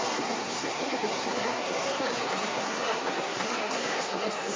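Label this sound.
train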